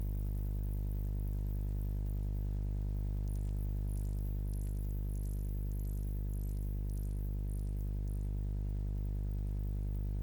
Soundscapes > Indoors
016 Christmas glow ball 5
buzz, electric, electricity, hum, magnetic, piezo